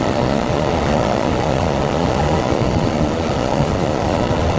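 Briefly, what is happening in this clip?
Intermodal freight train of container wagons rolling past close below, its wheels running over the rails.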